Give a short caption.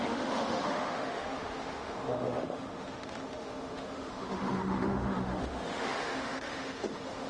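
Roadside outdoor noise.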